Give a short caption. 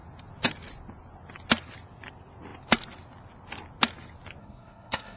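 Spring-loaded power stilts landing with each bound.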